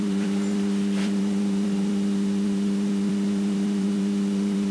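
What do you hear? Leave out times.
Magnetic high-pressure sodium lamp ballasts humming steadily while running a 70 W high-pressure sodium lamp and an 80 W mercury vapour lamp, both all but fully warmed up. The hum is a low, unchanging drone of a few pitches together.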